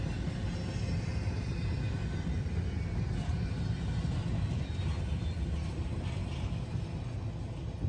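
Double-stack intermodal freight train cars rolling past on the rails with a steady low rumble and wheel noise. The sound drops off near the end as the last car goes by.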